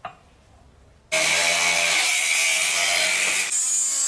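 Abrasive cut-off wheel grinding through a steel tube, coming in suddenly and loud about a second in, with a high whine whose pitch shifts near the end. A brief knock comes just before.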